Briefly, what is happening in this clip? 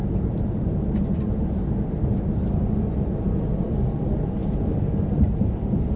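Shinkansen train rumbling, heard from inside the passenger cabin as the train starts moving and gathers speed.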